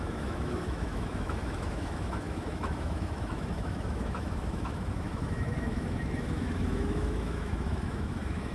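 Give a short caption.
Vehicle engines running in slow street traffic.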